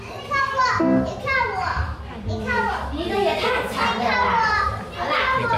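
Young children's voices chattering and calling out, high-pitched and overlapping.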